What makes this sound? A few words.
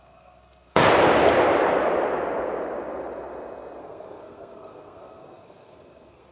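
gunshot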